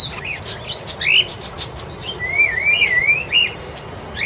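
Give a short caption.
Songbirds chirping and singing: many short, varied whistled notes, rising and falling glides and quick trills in irregular bursts, with brief lulls.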